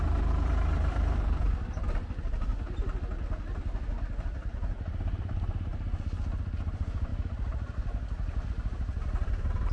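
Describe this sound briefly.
Diesel tractor engine running with a heavy low rumble, its loudness easing off and picking up again as the tractor moves.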